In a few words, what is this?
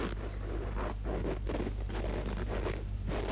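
footsteps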